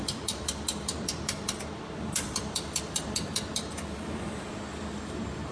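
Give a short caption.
Desktop jewelry laser welder (OPT-JW200) firing pulses.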